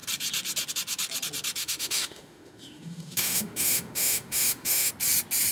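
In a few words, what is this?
sandpaper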